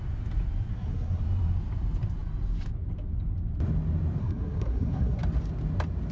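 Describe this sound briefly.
Steady low rumble of engine and road noise heard inside the cab of a Honda N-VAN (660 cc three-cylinder, six-speed manual) while it is being driven.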